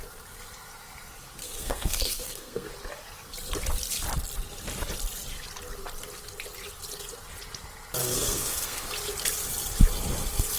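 Water running from a bathroom tap into the washbasin while the face is splashed and rinsed, with short splashes over a steady flow. The flow gets louder about seven and a half seconds in and stops abruptly about a second before the end.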